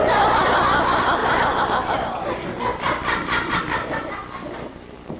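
A roomful of people bursting into loud laughter all at once, dying down over about five seconds.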